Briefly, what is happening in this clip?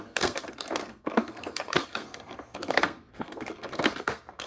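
Clear plastic blister tray crinkling and crackling in the hands as an action figure is worked free of it: a dense, irregular run of clicks and snaps.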